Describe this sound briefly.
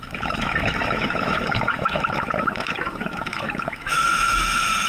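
Scuba diver breathing through a regulator underwater.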